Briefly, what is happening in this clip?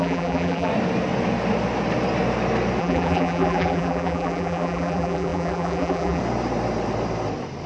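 JCB backhoe loader's diesel engine running under load as the machine digs and shifts soil with its front bucket, its pitch rising and falling several times as it revs.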